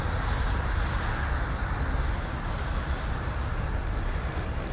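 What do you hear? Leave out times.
The MD-90's twin rear-mounted turbofans rumble and slowly fade as the jet climbs away on takeoff.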